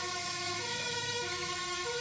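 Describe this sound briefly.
Dutch fire engine's two-tone siren, alternating steadily between a high and a low note.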